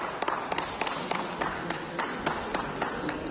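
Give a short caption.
Applause from a small crowd.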